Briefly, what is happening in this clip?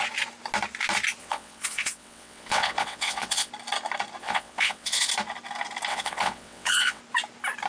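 Cordless drill run in short, stop-start bursts on screws in a bamboo pegboard panel, with sharp clicks of metal and wood between the bursts.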